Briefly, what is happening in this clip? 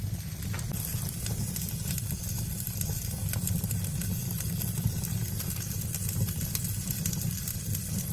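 Wood fire burning in a mud-built fireplace: a steady hiss and low rumble with scattered small crackles.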